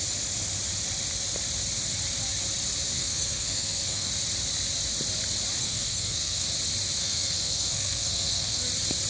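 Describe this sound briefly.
Steady outdoor street background: a constant high hiss over a low rumble, with no distinct events.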